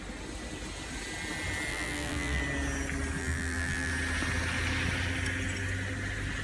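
A faint, steady low rumble of wind on the microphone, with a faint high motor whine that drifts slightly lower in pitch. The rumble grows a little louder about one and a half seconds in.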